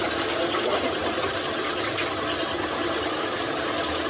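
Metal lathe running, its chuck spinning with a workpiece, making a steady machine noise with one sharp click about two seconds in.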